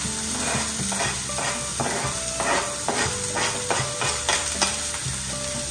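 Ground pork and garlic sizzling in oil in a frying pan, with repeated scrapes and taps of a spoon pushing the meat off a plastic cutting board into the pan.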